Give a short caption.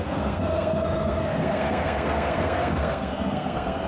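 Football stadium crowd noise from a match broadcast.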